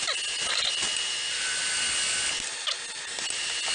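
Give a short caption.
Sanding pad pressed against a sugar pine bowl spinning on a lathe.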